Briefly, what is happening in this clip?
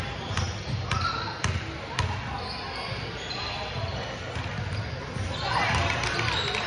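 A basketball bouncing and being dribbled on a gym's hardwood court during a game, with players' and spectators' voices in the background.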